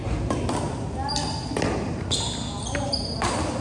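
Badminton rally: a few sharp racket hits on the shuttlecock, with short high-pitched squeaks of shoes on the court floor between them and voices in the background.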